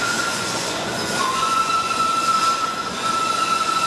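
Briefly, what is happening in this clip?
Two-car light rail train running past on a curved track, its wheels squealing in long high tones that come and go over the rumble of the cars.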